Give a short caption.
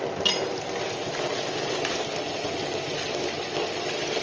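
Thin plastic bags crinkling and rustling as a bag of raw chicken is handled and slit open with a knife in a steel sink.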